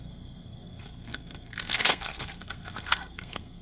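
Hockey card pack wrapper crinkling and tearing in scattered bursts as a pack is opened, loudest about one and a half seconds in.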